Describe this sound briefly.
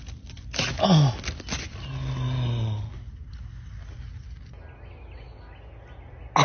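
A few light clicks and rustles of hands working among zucchini leaves and stems.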